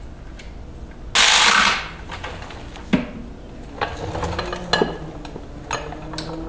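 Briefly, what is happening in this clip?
Plastic wiring-harness connector being worked onto a sensor on a Honda K24 engine.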